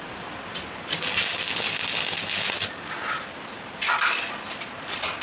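Arc welding on a square steel-tube gate frame: the arc crackles and sizzles for just under two seconds about a second in, then gives a shorter burst around four seconds, as joints in the frame are tacked.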